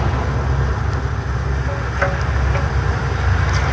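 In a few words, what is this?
oil jug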